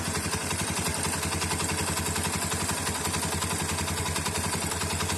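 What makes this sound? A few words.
motorcycle engine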